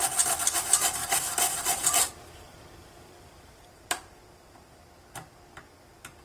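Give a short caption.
Non-conductive brush scrubbing corrosion off a Mac LC II logic board, with fast scratchy back-and-forth bristle strokes.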